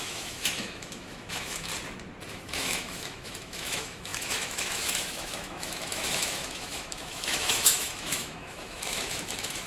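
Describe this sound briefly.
Plastic packaging film crinkling and rustling in irregular bursts as it is pulled and torn off a folded stainless steel wire rack, with a few sharper knocks and clinks of the metal frame being handled.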